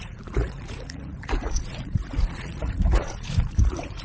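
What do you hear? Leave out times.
Kayak paddle driven hard in fast power strokes.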